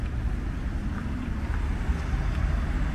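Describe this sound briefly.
Road traffic.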